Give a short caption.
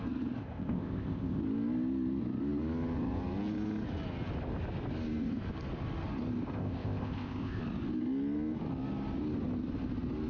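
Two-stroke dirt bike engine being ridden, revving up and down as the throttle is worked.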